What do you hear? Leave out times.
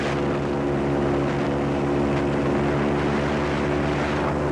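Airboat's engine and large air propeller running at speed: a loud, steady drone whose pitch drifts up and down a little.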